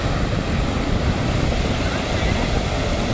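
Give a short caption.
Sea waves breaking on a rocky shore, mixed with a steady low rumble of wind on the microphone.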